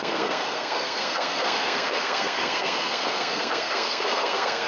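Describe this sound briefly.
Freight train's container flat wagons rolling past on the rails, a steady rumble with irregular wheel clicks and knocks.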